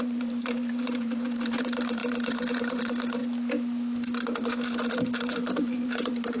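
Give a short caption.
Socket ratchet clicking in quick runs as the brake master cylinder's mounting nuts are tightened down on their studs. A steady low hum runs underneath.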